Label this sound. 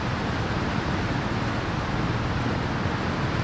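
animal call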